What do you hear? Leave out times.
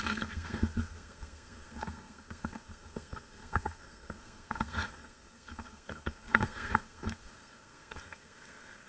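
Plastic kayak bumping and scraping against riverbank branches and roots, with paddle knocks and water splashes in irregular clusters.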